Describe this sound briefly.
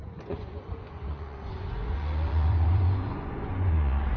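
Inside the cabin of a BMW 328i with a Remus aftermarket exhaust, the inline-six's exhaust drone is heard.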